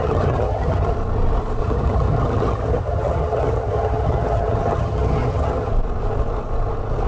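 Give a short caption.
The single-cylinder engine of a TVS Apache 160 motorcycle running, as a steady low rumble.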